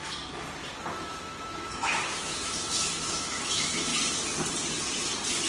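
Running water that starts suddenly about two seconds in and keeps flowing steadily.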